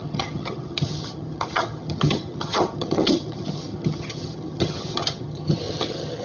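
Tarot cards being drawn from a deck and laid down one by one on a cloth-covered table: a series of light, irregular card snaps and flicks.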